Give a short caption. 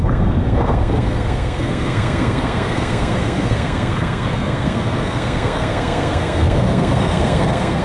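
Strong storm wind on an open ship's deck buffeting the microphone in a steady, heavy rush, with pool water sloshing in choppy waves from the ship's motion in rough seas.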